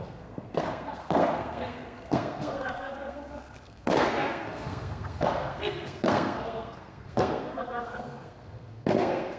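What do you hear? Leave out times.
Padel rally.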